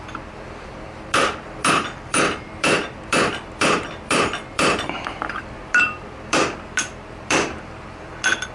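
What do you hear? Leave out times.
Hand-hammer blows on a glowing block of 4140 steel on an anvil, each with a short metallic ring.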